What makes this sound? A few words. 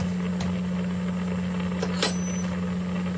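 cooktop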